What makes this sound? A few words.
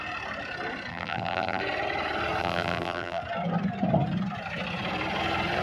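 tractor engine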